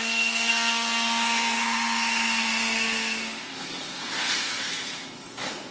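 An electric power tool runs at full speed with a steady whine and a harsh hiss, used for sanding the rusted car panel, and cuts off about three seconds in. A couple of short rubbing sounds follow.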